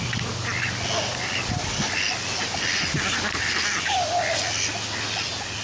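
A flock of domestic ducks and geese calling, many short overlapping quacks scattered throughout, with one longer wavering call about four seconds in.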